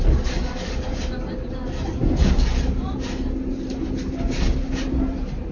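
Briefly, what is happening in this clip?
EN57 electric multiple unit running on the line, heard from inside the carriage.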